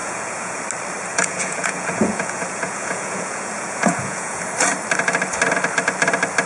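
Scaleless Texas rat snake vibrating its tail, a fast run of faint ticks starting about five seconds in: the defensive rattle of an agitated snake. A few scattered light knocks come before it.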